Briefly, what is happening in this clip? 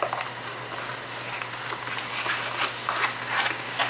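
Sheet of paper being folded and creased by hand into a paper airplane: scattered soft crinkles and ticks as the folds are pressed, over a faint steady low hum.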